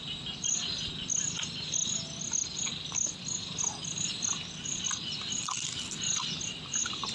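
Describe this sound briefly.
Close-up eating sounds: chewing and crunching of boiled pork and raw leafy greens.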